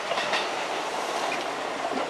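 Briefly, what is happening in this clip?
Kintetsu electric train running past on the tracks: a steady rush of wheel and rail noise, with the wheels clacking over rail joints now and then.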